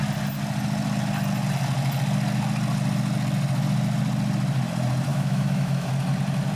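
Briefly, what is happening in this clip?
Mini excavator's engine running steadily while it digs.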